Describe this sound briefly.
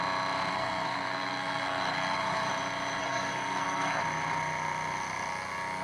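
Vertical milling machine's end mill cutting an aluminium steering damper bracket under hand table feed.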